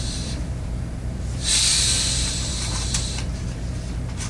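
A person hissing through the teeth, a 'tsss' imitating food sizzling in a pan: the tail of one hiss just at the start, then a second that lasts about a second and a half. Near the end, a book page is turned with light paper rustles and clicks.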